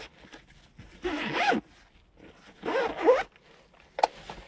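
Zipper of a soft pistol case being pulled open in two long strokes, about a second and a half apart, followed by a short click near the end.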